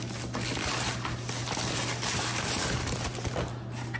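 Soft rustling and crinkling of a thin white protective wrap as a boxed device is slid out of it, with a few light handling clicks.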